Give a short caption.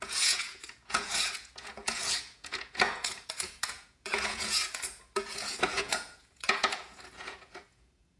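Two steel spatulas working Cheetos into pink ice cream base on a frozen steel cold plate.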